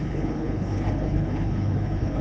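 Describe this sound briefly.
Pneumatic pad printing machine cycling: a steady mechanical hum, with short air hisses and a few sharp clacks as the silicone pad moves up and down between the ink plate and the part.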